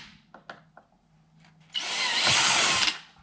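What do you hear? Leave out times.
Cordless drill with a 3/16-inch bit drilling out the guide holes in a front splitter, in short runs.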